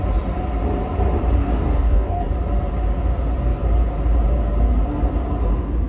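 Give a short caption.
Sydney Trains double-deck electric trains at an underground station platform. A train runs in with a heavy rumble and a steady motor whine.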